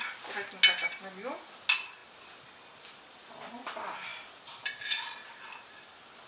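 Metal spoon clinking against a glass jar in a few sharp, separate knocks, the loudest about a second and one and a half seconds in.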